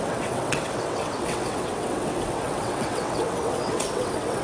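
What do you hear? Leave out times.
Steady outdoor background noise.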